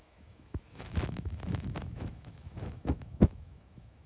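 Footsteps and the rustle of clothing as a man walks: a run of low, irregular thumps and rustles, with one sharp knock near the end.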